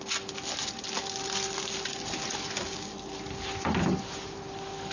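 Scattered rustles and clicks of food packaging being handled in a dumpster, with one loud knock about four seconds in, over a steady low hum.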